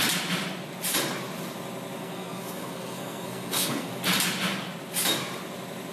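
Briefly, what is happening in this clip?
Semi-automatic box stitching machine running: a steady motor hum under runs of sharp clacks as the stitching head drives wire stitches into corrugated cardboard, coming in bursts with short pauses between them.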